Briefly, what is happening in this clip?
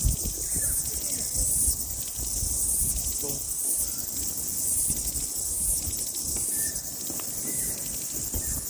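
A steady, high-pitched chorus of insects shrilling in the grass.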